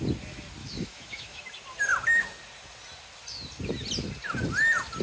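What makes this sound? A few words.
oriole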